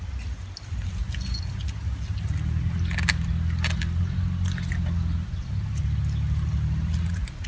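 A low, steady engine hum from a motor vehicle, swelling from about two seconds in and fading near the end, with small clicks and crinkles of a foam food box as a man eats from it with his fingers.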